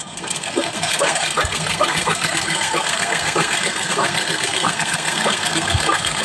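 Classic straight-stitch treadle sewing machine stitching free-motion embroidery, the needle running up and down with a fast, even clatter that starts about half a second in.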